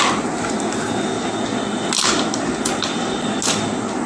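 Pinches of crushed cashew and almond pieces dropped by hand into plastic ice-cream tubs and a plastic kulfi mould. Three light clicks, about a second and a half apart, over faint room noise.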